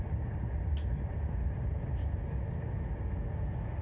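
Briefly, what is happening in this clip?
Steady running noise of a Thalys high-speed train heard inside a passenger car: a constant low rumble, with a few short clicks along the way.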